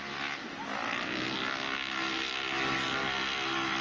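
Side-by-side UTV engines running hard as they race, the engine note dipping briefly and climbing again a little under a second in.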